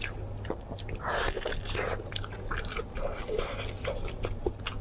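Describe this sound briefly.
Close-up sounds of a person biting, tearing and chewing braised lamb: irregular wet smacks, squelches and small clicks of the mouth, over a steady low hum.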